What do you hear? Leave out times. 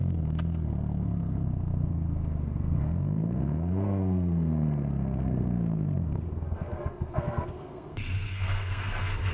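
Nissan 350Z's 3.5-litre V6 driving hard, heard from a camera on the car's flank: the engine pitch climbs and falls as it revs through the gears, with stretches held at steady high revs. The sound changes abruptly several times where clips are cut together.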